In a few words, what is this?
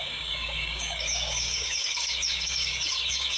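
songbird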